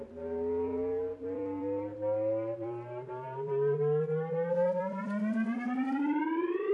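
Test-tone sweep played through a Scosche EFX 10-inch subwoofer enclosure: one tone gliding steadily up from a low bass note to a much higher pitch, then dropping back sharply at the very end.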